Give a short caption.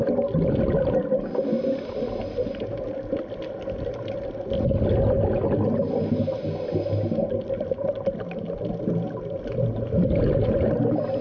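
Scuba regulator breathing heard underwater.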